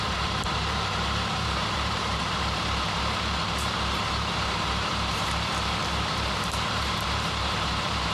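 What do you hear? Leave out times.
Diesel engine of heavy tree-service equipment running steadily at a constant speed, with an even low throb. A few short knocks or clicks come over it.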